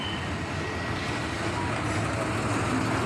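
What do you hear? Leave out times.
Road traffic passing close by: trucks and cars going past on the road.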